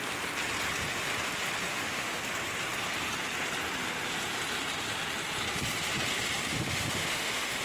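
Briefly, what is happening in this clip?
Heavy rain falling steadily, a dense hiss.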